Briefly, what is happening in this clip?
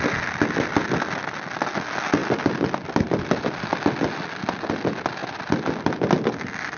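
Aerial fireworks display: many shell bursts in rapid succession over a continuous dense crackling, starting suddenly and going on without a break.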